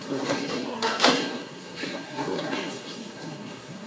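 The top cover of a metal-edged case being slid and lifted off, with scraping and knocking. The sharpest scrape comes about a second in.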